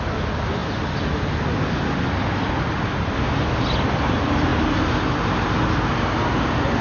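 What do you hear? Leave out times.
City street ambience: a steady rumble of road traffic from cars and buses passing on a nearby road.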